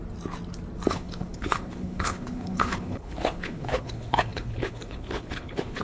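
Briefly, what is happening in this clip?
Close-miked crunching bites and chewing of crisp green asparagus: a dense run of sharp crunches.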